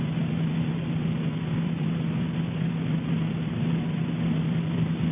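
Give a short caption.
A steady, unchanging low drone: a constant hum with an even rushing noise beneath it.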